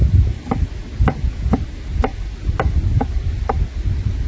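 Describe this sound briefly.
Knife chopping on a cutting board.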